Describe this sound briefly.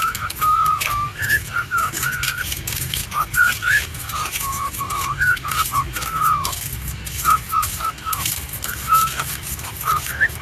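Whistling.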